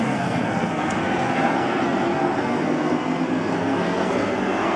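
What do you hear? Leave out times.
A pack of street stock race cars running at racing speed on a paved oval, their engines blending into one steady, loud drone.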